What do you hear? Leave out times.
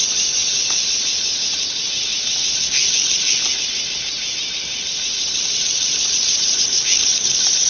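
Microcosm T1B Hero's engine model.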